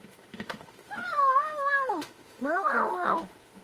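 A cat meowing twice: a long, wavering meow about a second in that falls away at its end, then a shorter meow that rises and falls.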